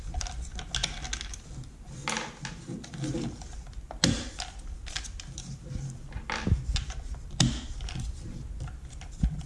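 Irregular clicks and knocks of hard plastic parts as the top valves of a Dosatron D9 dosing pump's motor are unclipped by pushing them sideways and the motor is handled.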